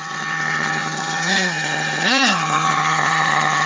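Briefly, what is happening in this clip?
Small nitro engine of a radio-controlled car, idling with a steady buzz and blipped again and again. Its pitch sweeps up and falls back in many short revs, with a couple of brief lulls.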